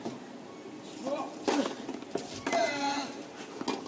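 Tennis ball struck by racket during a rally: two sharp hits about two seconds apart, the first louder, with a short voice sounding between them.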